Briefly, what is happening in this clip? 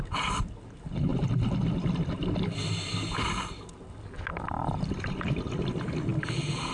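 Scuba diver's regulator breathing heard underwater: hissing inhales alternate with bubbling exhales over several breath cycles, with scattered small clicks.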